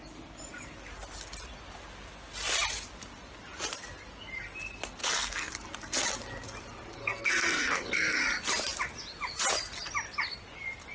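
Leaves and branches rustling and brushing in short irregular bursts as someone pushes on foot through overgrown bushes, busiest about two-thirds of the way through. Faint bird chirps sound in the background.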